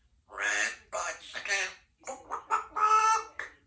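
Congo African grey parrot vocalizing in two voice-like runs of chatter, the second ending in a louder held note.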